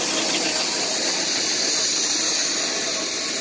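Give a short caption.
Steady hissing of steam venting from geared steam locomotives, with no clear exhaust beat.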